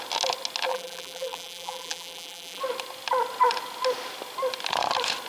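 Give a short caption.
Russian hound giving tongue in the distance, a run of short repeated yelps as it works the hare's trail.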